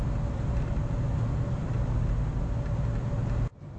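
Running noise of an ex-JR 413/455-series electric train heard from inside the passenger cabin: a steady low rumble of wheels on track with a faint steady hum. Near the end the sound cuts off abruptly and fades back in.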